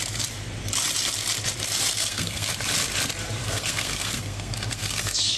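Clear plastic bag of frozen chicken wings crinkling and rustling as it is handled, the noise coming and going a few times, over a steady low hum.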